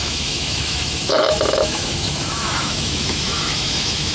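A single short, harsh animal call about a second in, over a faint steady outdoor background.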